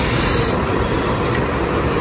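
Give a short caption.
A cloth rag rubbing over a wood veneer panel, wiping off excess wet walnut wood stain.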